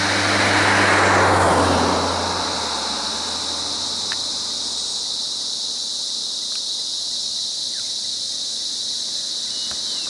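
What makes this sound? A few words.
vehicle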